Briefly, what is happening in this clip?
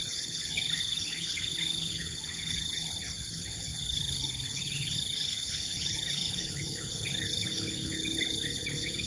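Steady chorus of forest insects: high-pitched pulsing trills with scattered chirps, going on without a break.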